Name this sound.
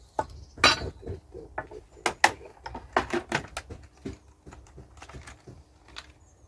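rummaging tools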